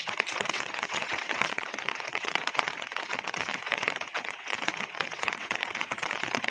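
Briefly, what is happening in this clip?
Steady rain falling on a flat, wet concrete rooftop: an even, unbroken hiss made of many small drop impacts, with no let-up.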